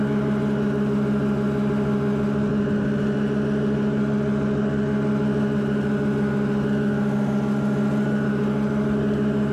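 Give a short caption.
Engine of a front-deck ride-on mower running at a steady speed while mowing grass, an even drone with no change in pitch.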